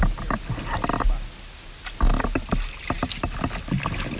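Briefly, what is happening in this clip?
Kayak paddle strokes on calm water: irregular drips, splashes and light knocks from the paddle.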